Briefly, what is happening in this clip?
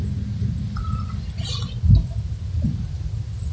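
Outdoor ambience of birds calling, over a low rumble.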